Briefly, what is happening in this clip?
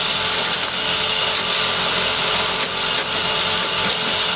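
Heavy machinery engines running steadily as a loader carries a junked pickup truck to a portable car crusher.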